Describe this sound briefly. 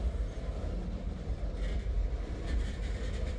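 Norfolk Southern manifest freight train's tank cars and a boxcar rolling past: a steady low rumble of steel wheels on rail, with scattered clicks as the wheels cross rail joints.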